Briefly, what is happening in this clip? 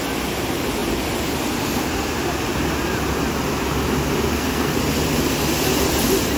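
Muddy floodwater rushing in a loud, steady torrent over rocks and across the road.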